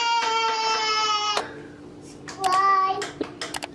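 A young child's long, high-pitched held "weeeh" squeal, sliding slightly down in pitch and cutting off suddenly about one and a half seconds in. A few sharp clicks and taps and a short child's vocal sound follow near the end.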